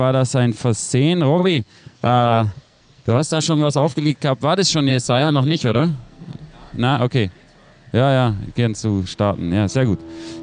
Innstraße, Innsbruck, Österreich - fm vogel NABU SPEZIAL
vogelweide, waltherpark, st. Nikolaus, mariahilf, innsbruck, stadtpotentiale 2017, bird lab, mapping waltherpark realities, kulturverein vogelweide, nabu records, robi, fm vogel, radio freirad
Innsbruck, Austria, 1 June 2017